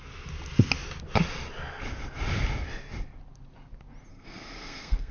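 Stifled laughter: breathy exhales and held-in laughs over the first few seconds, with a couple of small clicks, then fading.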